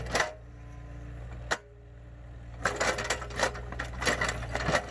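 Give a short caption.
Mini excavator's engine running steadily under load as the bucket digs around an acacia tree stump, with many sharp cracks and knocks of roots snapping and the bucket working.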